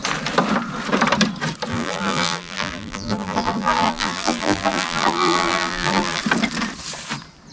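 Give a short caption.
Irregular clicks, knocks and rustling of a folding metal camp kitchen unit being handled and assembled.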